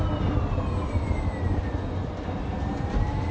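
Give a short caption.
Transit bus ridden from inside: a steady drivetrain hum and low rumble.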